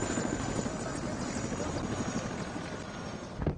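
Helicopter flying, its rotor beating rapidly under a thin high turbine whine, slowly fading. A sharp knock comes near the end.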